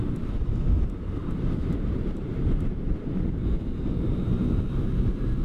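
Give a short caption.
Sinnis Akuma 125 motorcycle engine running at road speed, heard from on board with wind noise; the engine note steps up and down a few times as the throttle changes.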